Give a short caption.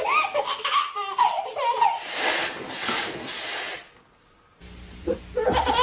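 Babies laughing hard in a string of short clips.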